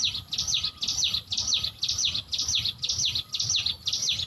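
A bird calling from the trees in a fast, even series of high, downward-slurred notes, about two a second.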